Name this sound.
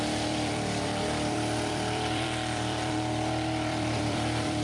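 mud truck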